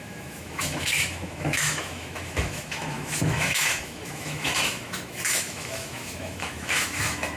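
End cap of a cardboard rod shipping tube being twisted and worked loose by hand: a run of short, dry scraping rubs, roughly one or two a second, starting about half a second in.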